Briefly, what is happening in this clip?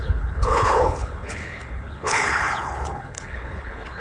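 A man breathing hard from exertion mid-workout.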